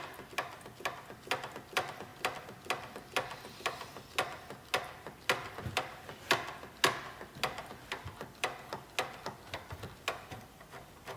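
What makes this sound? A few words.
brake lever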